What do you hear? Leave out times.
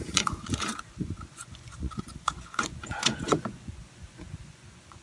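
Scattered clicks and light rattles of a fishing hook and lure being handled and worked free from a small crevalle jack's mouth.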